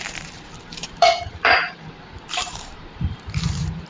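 Stainless steel tumbler being set down: two sharp metallic clinks about half a second apart, each ringing briefly.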